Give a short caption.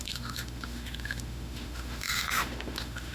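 Crunchy snack bitten and chewed close to the microphone: a string of sharp crunches, irregularly spaced, over a steady low hum.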